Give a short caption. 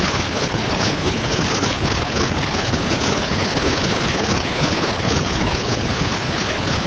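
Steady wind rushing over the microphone of a moving motorcycle, mixed with the bike's running noise.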